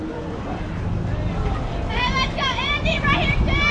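High-pitched young voices calling out in short, wavering phrases from about halfway through, over a low rumble of wind on the microphone. A single sharp knock comes right at the start.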